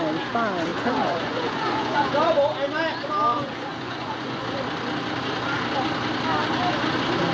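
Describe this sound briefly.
Overlapping children's voices chattering and calling out, with a school bus engine idling steadily underneath.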